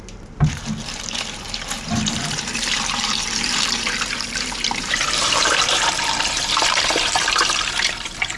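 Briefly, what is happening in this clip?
Water running into a large stockpot packed with chicken, napa cabbage and kombu.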